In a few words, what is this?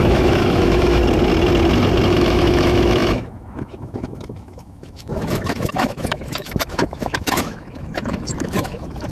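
car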